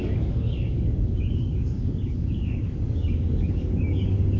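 Steady low drone of the distant skywriting plane's engine over a low rumble, the hum growing stronger about three seconds in. Small birds chirp about twice a second.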